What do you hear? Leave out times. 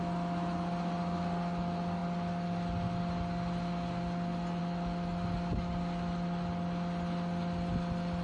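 Heavy machinery running with a steady droning hum.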